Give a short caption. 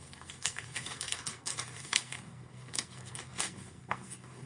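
Packing tape on a cardboard carton being slit with a box cutter, amid handling of paper and cardboard: scattered small clicks and crinkles.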